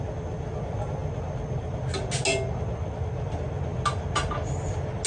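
A metal utensil clinking against a steel cooking pot and the kitchen counter: a few light taps, with two louder, sharp clinks about two and a half and five seconds in, over a steady low hum.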